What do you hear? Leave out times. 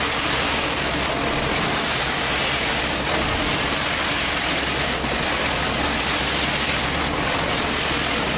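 Carpet extractor wand and vacuum hose running, a steady rush of suction as hot-water extraction is done on carpet.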